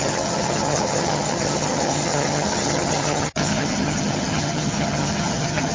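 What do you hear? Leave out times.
Kubota Pro688Q combine harvester's diesel engine running steadily as the machine cuts rice, a dense continuous mechanical drone with a low hum underneath.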